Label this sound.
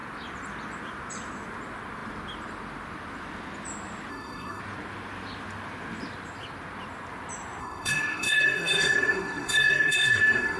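crossing bell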